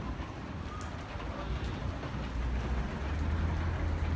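Steady heavy rain falling on wet pavement, with a low rumble of street traffic underneath.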